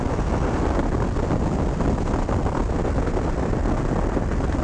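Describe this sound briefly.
Wind rush and the 2025 Indian Scout 101's 1250 cc V-twin engine running hard at highway speed.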